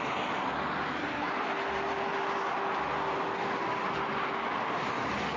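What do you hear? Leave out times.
Road traffic on a wet, slushy street: a steady hiss of car tyres on wet asphalt.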